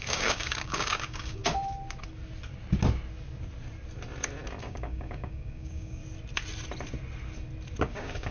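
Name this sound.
card pack wrapper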